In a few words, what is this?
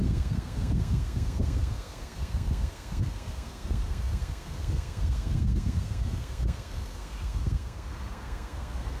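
wind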